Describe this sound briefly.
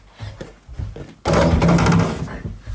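Light knocks.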